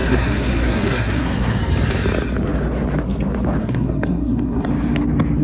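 Red squirrel gnawing a peanut in its shell: faint crunching, then a scatter of sharp little clicks from about halfway through, over a steady low room hum.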